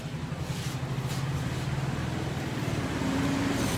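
Motor vehicle engine running on the road close by, growing louder toward the end.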